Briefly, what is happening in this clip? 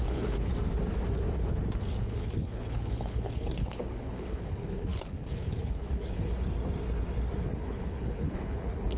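Wind rushing over a camera microphone on a moving bicycle, a steady low rumble with scattered sharp clicks.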